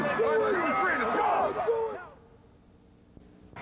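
Several voices shouting and yelling at once, as from a team of football players fired up on the sideline. About two seconds in the shouting cuts off sharply to a quiet stretch, and noise comes back near the end.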